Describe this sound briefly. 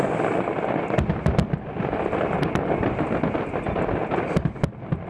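Fireworks display: aerial shells bursting in rapid succession, a steady crackle packed with many sharp bangs.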